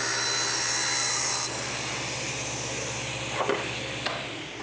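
Table saw ripping through half-inch MDF. The blade's hiss ends about one and a half seconds in as the cut finishes, the saw runs on with a steady hum, there are a couple of knocks, and the motor's hum fades near the end.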